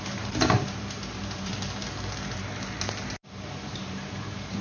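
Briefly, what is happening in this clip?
Metal spoon stirring a steel pan of chicken gizzards simmering in coconut milk, with a chicken stock cube just added.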